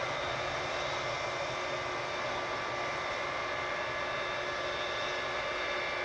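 Boeing 707's four jet engines running steadily as the aircraft rolls along the runway: an even rush of jet noise with thin, high whining tones over it.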